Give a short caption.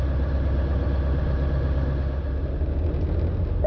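Fishing boat's engine running steadily under way, a loud low hum.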